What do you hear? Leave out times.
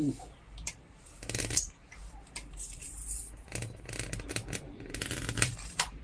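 High-voltage arc from a flyback transformer driven by a ZVS driver, drawn out with a screwdriver: irregular sharp snaps and crackles.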